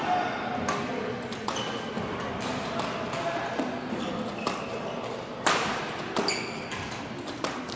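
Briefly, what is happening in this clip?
A badminton shuttle-feeding machine firing shuttlecocks and a racket striking them back.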